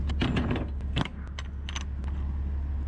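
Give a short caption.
Semi truck's diesel engine idling with a steady low rumble, with several short knocks and clicks over it.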